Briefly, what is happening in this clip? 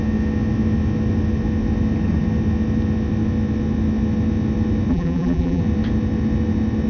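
Airbus A330-300's jet engines at climb power just after takeoff, heard from inside the cabin beside the wing: a loud, steady roar with a steady low hum running through it.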